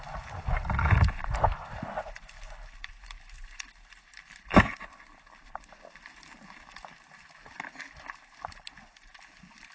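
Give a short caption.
Underwater sound.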